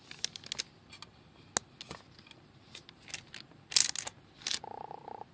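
A run of small clicks, taps and light splashes from water and a plastic tub as a hand works in the tub beside a struggling frog. The loudest clicks come about three and a half seconds in, and a short buzz follows near the end.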